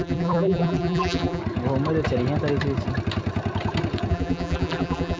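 A motorcycle engine running steadily, its firing pulses even throughout, with voices talking over it.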